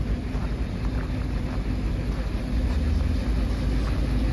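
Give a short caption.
Truck engine idling steadily with a constant low hum, under a heavy rumble of wind on the microphone.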